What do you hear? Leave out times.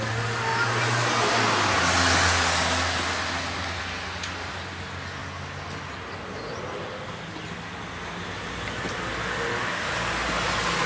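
Road traffic passing.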